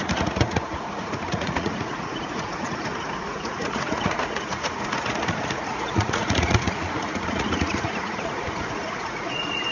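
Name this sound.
miniature train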